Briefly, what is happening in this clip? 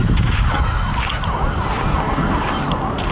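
Wind buffeting the microphone, with scattered light clicks.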